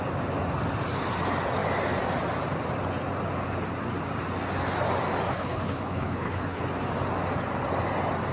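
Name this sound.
port ambience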